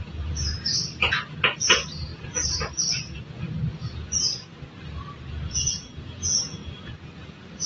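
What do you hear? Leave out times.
A small bird chirping.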